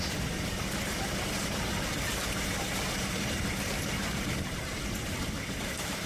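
An engine running steadily: a continuous low drone with a hiss of noise over it.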